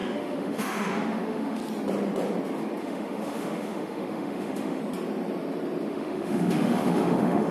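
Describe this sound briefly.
Hammering and metal knocks at irregular moments over a steady noisy din.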